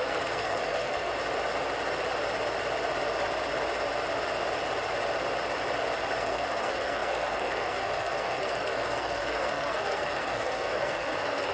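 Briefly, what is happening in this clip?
Film projector running with a steady mechanical whirr and clatter.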